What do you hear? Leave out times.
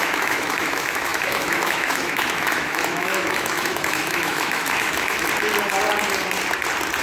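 Audience applauding steadily, a dense even clapping that holds through the whole stretch, with voices in the crowd beneath it.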